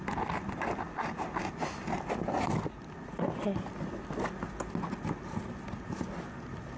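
Irregular taps, knocks and paper rustling from a brown-paper-wrapped cardboard parcel being handled, with scissors starting to cut into its wrapping near the end.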